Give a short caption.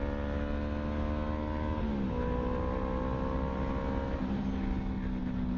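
Yamaha YZF-R3's parallel-twin engine running on the move, its pitch jumping and dropping several times as the gears change, over a steady low rush of wind noise.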